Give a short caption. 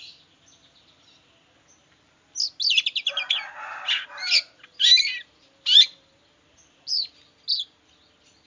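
Long-tailed shrike (cendet) singing in bursts of rapid, varied chirping and whistled notes, mixed with noisier chattering phrases.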